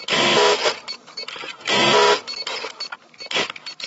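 Sewing machine running in two short bursts of about half a second each, stitching a seam through pieced quilt-block fabric.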